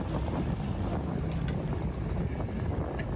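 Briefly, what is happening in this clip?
Wind buffeting the microphone in a steady low rumble, over sea water washing against the rocks.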